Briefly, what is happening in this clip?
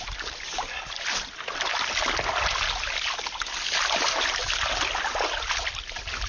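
Water sloshing and trickling in a plastic tub as a dog soaks in it and is rubbed down by hand, with wet, soapy fur being scrubbed.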